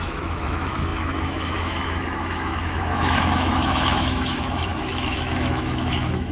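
Small two-bladed helicopter flying low past, its rotor and engine a steady drone that grows loudest about halfway through as it comes closest.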